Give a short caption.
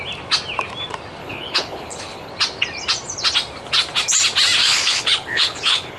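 Wild songbirds calling and singing.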